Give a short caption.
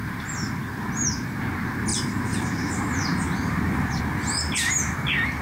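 Saffron finches in a feeding flock giving scattered short, high chirps.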